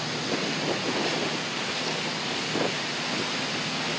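Steady rush of wind and water on the deck of a moving cruise boat, with wind buffeting the microphone.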